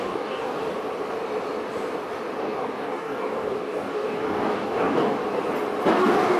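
Moscow Metro Ezh/Em-series subway train running through a tunnel, heard from inside the car: a steady rumble of wheels and running gear with a held tone, growing louder near the end.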